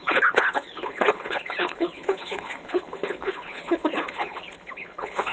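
A flock of chickens clucking and chirping close by as they feed on mealworms, with many quick taps of beaks pecking.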